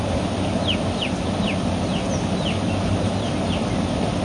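A bird calling repeatedly: a run of short, high notes that each slide downward, about two a second, fewer near the end, over a steady low background rush.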